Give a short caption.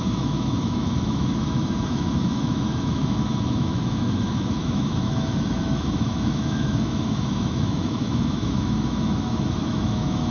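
Airbus A319 jet airliner's engines idling steadily at a standstill: a constant low rumble with a few faint steady whining tones above it.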